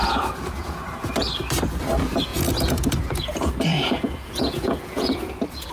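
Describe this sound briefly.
Handling noise from cables being plugged in and tucked away: scattered clicks, knocks and rustles as RCA leads are fitted into a car amplifier's inputs and the wiring is tidied.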